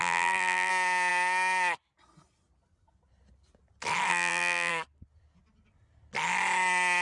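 Sheep bleating loudly three times, each call a long, scream-like cry held at a steady pitch, the middle one shorter.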